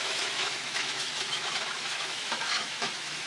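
Steady hiss of outdoor street noise, broken by several short sharp knocks and clicks, with a quick cluster of them near the end.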